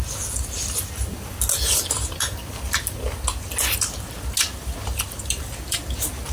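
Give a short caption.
Spoons clinking and scraping against a large metal serving tray while several people eat, with chewing sounds. Short clicks come irregularly throughout over a steady low rumble.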